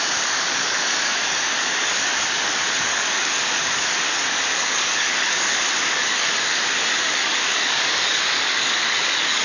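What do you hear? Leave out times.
Waterfall.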